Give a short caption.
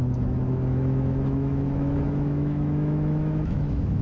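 Toyota GR Yaris's turbocharged 1.6-litre three-cylinder engine, heard from inside the cabin, driven hard: revs climb again and again and drop sharply at each gear change or lift-off.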